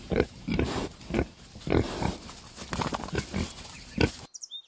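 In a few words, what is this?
animals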